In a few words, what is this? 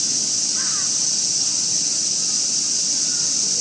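crow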